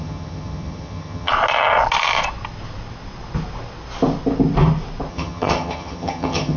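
Small metal hardware, a molly anchor and its screw, clinking and rattling together in the hand for about a second, followed by a few light clicks as the parts are handled.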